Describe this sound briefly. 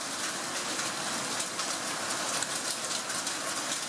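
Heavy rain pouring and pattering densely on the ground and foliage.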